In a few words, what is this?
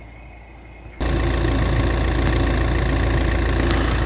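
car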